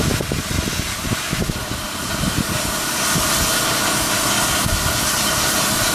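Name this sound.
wind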